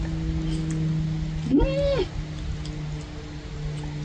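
A cat meowing once, about two seconds in: a single call of about half a second that rises and arches in pitch.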